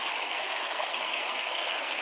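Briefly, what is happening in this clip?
Shallow rocky creek flowing over stones: a steady rush of running water.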